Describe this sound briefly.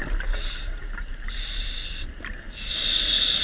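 Scuba diver breathing through a regulator underwater: slow hissing inhalations alternate with louder, rushing bursts of exhaled bubbles, a few breath cycles in all.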